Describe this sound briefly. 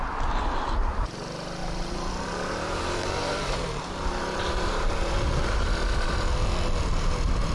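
Honda C90 Cub's small single-cylinder four-stroke engine pulling away through its gears, its pitch rising and dropping several times, under a steady rumble of wind on the microphone.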